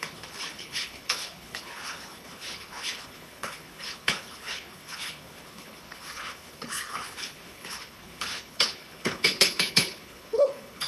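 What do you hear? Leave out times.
Utensil stirring and scraping in a skillet of thick food.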